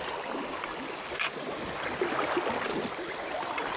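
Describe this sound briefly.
Low creek water flowing and rippling over stones, a steady watery hiss.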